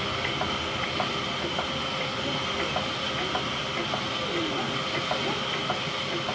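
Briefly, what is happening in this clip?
Sawmill band saw running steadily with a high whine, with workers' voices over it.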